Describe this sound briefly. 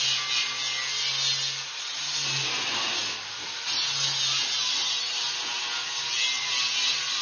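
Wooden railing balusters being sanded: a steady rasping scrape with a faint whine that rises and falls, broken by several short pauses.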